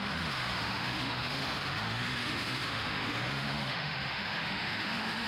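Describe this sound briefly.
Motocross dirt bikes racing on a track, engines revving up and falling off over and over as they climb, jump and pass.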